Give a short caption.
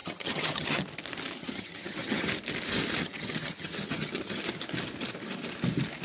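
Plastic bags crinkling and rustling as hands rummage through a bag of sweet potatoes.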